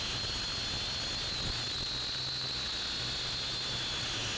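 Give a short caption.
Small camera drone's motors and propellers heard up close from its own onboard camera: a loud, steady high-pitched whine over a rushing hiss.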